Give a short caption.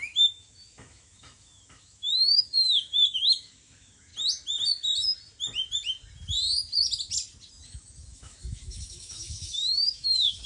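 Oriental magpie-robin singing.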